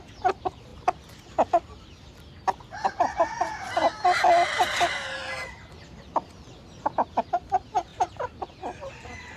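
Rooster clucking in a string of short, quick notes, with a louder, raspy crow of about two and a half seconds starting about three seconds in.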